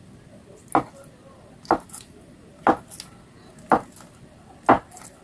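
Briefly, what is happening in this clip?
Cleaver chopping down through a block of Korean muk jelly onto a wooden cutting board.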